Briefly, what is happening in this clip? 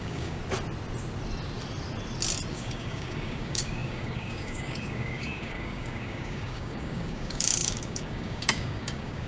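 Scattered metallic clicks and taps from hands fitting a bicycle crankset.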